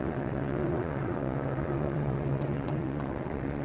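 Steady outdoor rumbling noise with a faint, wavering low hum, engine- or traffic-like.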